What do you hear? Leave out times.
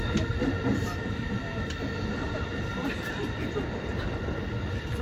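Keikyu New 1000 series electric train running, heard from inside the driver's cab: a continuous rumble of wheels on rail.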